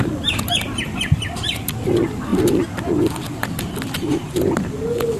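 Birdsong: a quick run of high chirps about half a second in, then low cooing calls of a dove repeated a few times, with scattered soft clicks close by.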